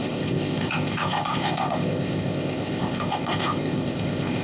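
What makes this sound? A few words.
cooking pan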